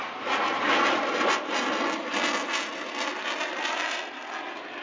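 An F-22 Raptor's twin turbofan engines heard in flight as it pulls away, a loud, broad jet noise that slowly fades over the last seconds.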